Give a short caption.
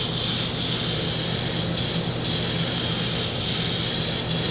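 A gravity-feed airbrush fitted with a 0.5 mm nozzle hisses steadily as it sprays solvent-based metallic flake paint, with a steady low hum underneath.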